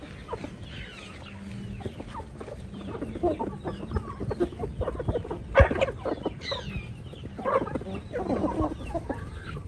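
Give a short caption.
A flock of chickens clucking and calling as they peck at scattered feed.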